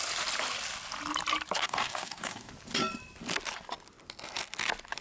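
Dry rice poured from a packet into a metal pot, a rushing hiss in the first second. Then a string of sharp clicks and knocks, with a short metallic ring about three seconds in, as a knife slices Brussels sprouts on a plate.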